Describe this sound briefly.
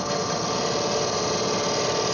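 A wood lathe spinning a wooden canteen body while a tool cuts or scrapes at it, a loud steady scraping hiss over the machine's hum.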